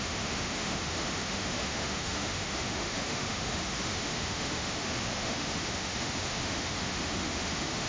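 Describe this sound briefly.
Waterfall's falling water: a loud, steady rushing that does not change.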